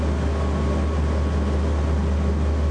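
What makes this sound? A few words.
aircraft engine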